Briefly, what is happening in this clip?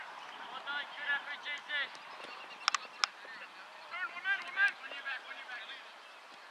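Soccer game on a grass field.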